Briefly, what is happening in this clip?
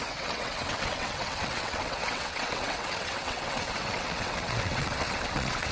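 Water gushing and splashing up from an irrigation pump's discharge outlet into a flooded field channel: a loud, steady rush of water.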